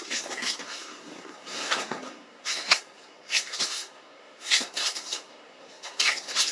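Clothing rustling against the microphone in short bursts about once a second, in time with the angler jigging an ice-fishing rod.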